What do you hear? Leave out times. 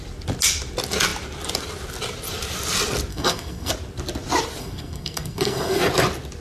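Sealed cardboard box being cut and torn open by hand: scattered scrapes, tearing and crinkling of packing tape and cardboard.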